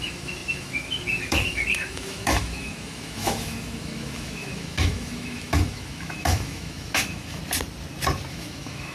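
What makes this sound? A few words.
bamboo knocking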